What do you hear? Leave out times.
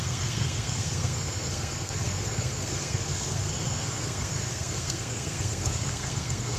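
A macaque splashing through shallow muddy water.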